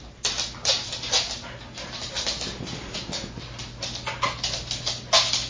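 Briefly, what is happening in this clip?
Husky's claws clicking irregularly on a hard floor as it walks about.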